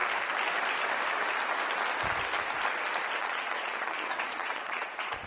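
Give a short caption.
Audience applause in a hall, starting abruptly and steady.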